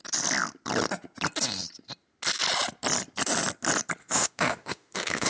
Sound effects > Human sounds and actions
Jelly Sucked Up a Metal Straw (Long)
Cola-flavoured jelly sucked up a metal straw, making a bizarre sound.
gelatin, jello, jelly, metal, pd, pudding, slime